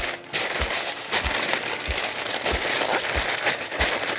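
Aluminium foil crinkling and crackling as it is folded and crimped by hand around a rack of baby back ribs to double-wrap them.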